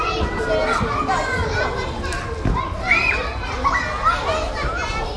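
A crowd of schoolchildren at play: many overlapping children's voices calling and shouting at once, with one high squeal about halfway through.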